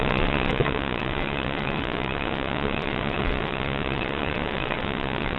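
Steady hiss of wind and water on open water, with faint, short high chirps scattered throughout.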